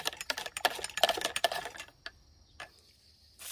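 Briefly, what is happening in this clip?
A thin metal rod stirring liquid in a plastic backpack-sprayer tank.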